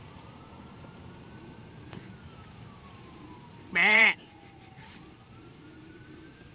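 A faint siren wails slowly up and down. About three and a half seconds in, one short, loud bleating call cuts through it.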